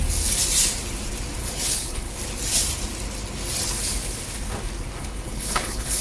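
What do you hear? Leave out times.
Knife slicing through roast Peking duck with its crisp skin on a cutting board.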